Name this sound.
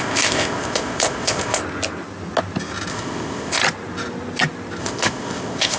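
slime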